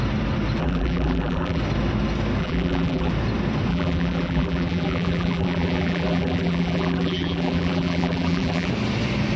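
Truck driving at speed on a highway: a steady engine drone under loud, even road and wind noise.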